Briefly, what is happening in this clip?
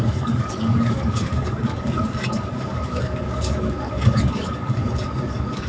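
A bus engine runs steadily as the bus moves, heard from inside the cabin as a low rumble.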